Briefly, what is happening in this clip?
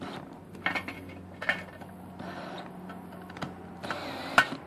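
Cordless drill running in short bursts as its bit bores back through a hole in a thin tin mint-tin lid, to clear the torn, jagged edges. Sharp clicks and scraping come from the bit grabbing the thin metal.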